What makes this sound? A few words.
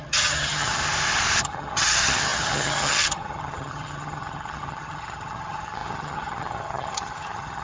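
airbrush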